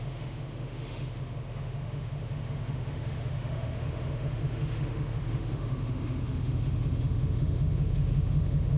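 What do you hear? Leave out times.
1976 Chevrolet El Camino's V8 engine running with an even exhaust pulse.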